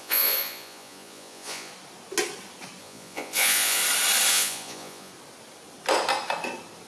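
Aerosol spray can sprayed in one steady hiss of about a second, near the middle. A sharp metallic clink comes before it and a short clatter of knocks after it.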